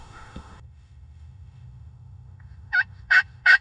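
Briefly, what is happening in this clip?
Turkey call worked as hen yelps to draw a gobbler.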